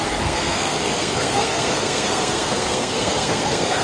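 Fast mountain stream rushing over rocks through whitewater rapids: a steady, even rush of water.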